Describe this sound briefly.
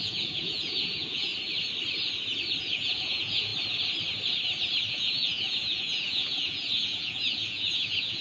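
A large flock of day-old chicks peeping continuously, hundreds of high chirps overlapping into a dense chorus.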